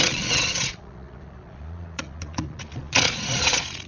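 Handheld portable air compressor (tire inflator) at a car's wheel valve, with a steady low motor hum and two loud bursts of hissing air about a second long, one at the start and one about three seconds in, plus a few light clicks.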